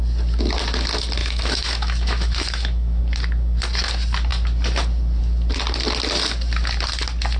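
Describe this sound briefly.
Foil filament pouches crinkling and crackling as they are handled and pressed into a foam insert, in bursts of rustling, over a steady low hum.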